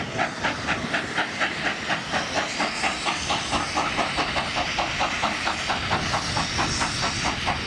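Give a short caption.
NSW 59 class steam locomotive 5917 working hard up a grade: a steady run of rapid, regular exhaust chuffs with hissing steam.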